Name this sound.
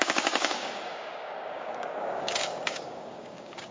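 machine gun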